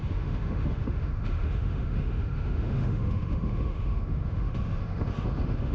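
Motorcycle engine running under way, heard from the rider's position, with a steady engine note that rises a little in pitch over the second half and heavy wind rumble on the microphone.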